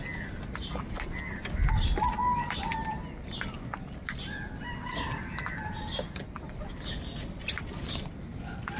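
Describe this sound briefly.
A flock of house crows cawing over and over in short, overlapping calls while they squabble over food.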